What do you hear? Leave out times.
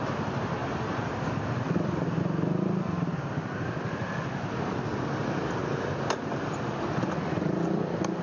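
Street traffic: a steady rumble of vehicles passing.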